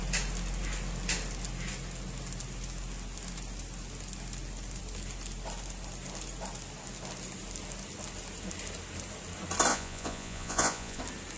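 Egg fried rice crackling faintly in an aluminium pot on the stove, over a steady low hum. About nine seconds in come two sharp clicks a second apart.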